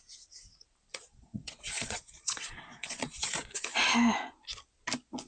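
Oracle cards being handled and laid out on a table: scattered short clicks and papery slides and rustles, with a brief soft voice sound about four seconds in.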